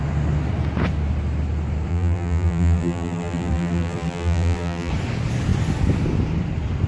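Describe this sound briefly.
Steady traffic noise with the hiss of tyres on wet pavement.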